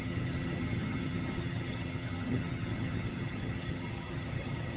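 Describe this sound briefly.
Freight train of open coal wagons rolling past on the track: a steady rumble of steel wheels on rail with low droning tones.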